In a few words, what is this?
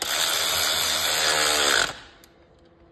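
electric ratchet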